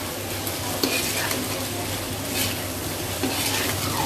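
Steel spatula stirring and tossing vermicelli with vegetables in a metal kadai, the spatula scraping the pan now and then, over a steady sizzle of frying.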